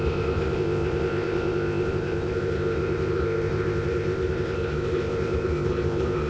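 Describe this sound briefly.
Race jet boat's engine running steadily at speed, heard from the open cockpit, with a steady pitch throughout.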